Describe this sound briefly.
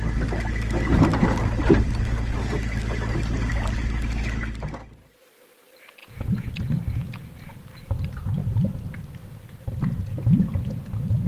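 Steady wind and water noise on a GoPro held above the sea from a boat.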